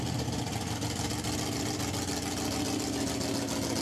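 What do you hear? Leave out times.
Drag-racing car engines running at the staging lanes, steady with some revving.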